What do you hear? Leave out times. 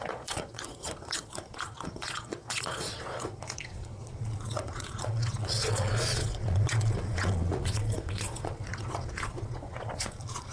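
Close-miked chewing of chicken gizzard curry and roti.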